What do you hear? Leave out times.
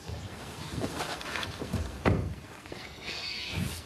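Volkswagen Passat saloon coming to a stop on gravel.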